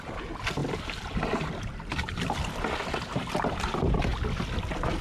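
Small waves sloshing and slapping against a kayak hull on open sea, with scattered light knocks and a heavier thump about four seconds in.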